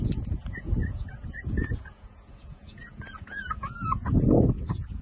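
Nursing puppies whimpering and squeaking in many short high-pitched calls, with a run of louder whines about three seconds in. Beneath them runs a low shuffling and rustling of the pile of puppies, with a louder muffled bump about four seconds in.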